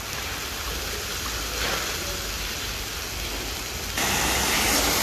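Steady watery hissing from a giant plov cauldron where salted water has just been poured over the meat and carrots and is heating; it jumps louder about four seconds in.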